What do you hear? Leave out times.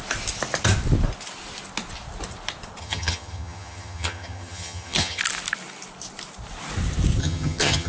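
Ice tools and crampons striking a frozen waterfall: an irregular string of sharp chopping thunks as the picks and front points are swung and kicked into the ice, with some low rumbling between strikes.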